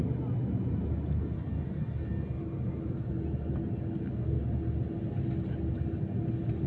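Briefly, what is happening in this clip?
Airliner cabin noise on the ground before take-off.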